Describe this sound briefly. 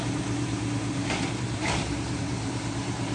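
Concrete pump truck's diesel engine running steadily at an even speed, with a few short sharp sounds.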